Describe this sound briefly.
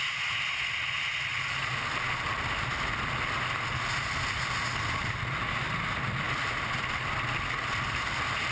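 Freefall wind buffeting a skydiver's camera microphone: a loud, steady rush of wind noise.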